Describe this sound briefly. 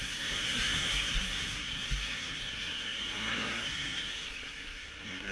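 Motocross bike engine revving hard and dropping back again and again as the rider accelerates, shifts and slows around the dirt track, heard close up from the rider's helmet-mounted camera.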